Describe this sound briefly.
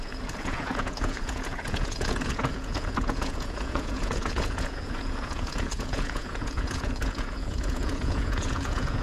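Mountain bike riding fast down a rough dirt and rock trail: tyres crunching over the ground and the bike clattering over bumps in many short knocks, over a steady low rumble of wind on the bike-mounted camera's microphone.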